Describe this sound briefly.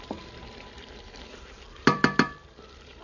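Vegetables sizzling in a large aluminium pot as they are stirred with a wooden spatula after a splash of water, with birds chirping.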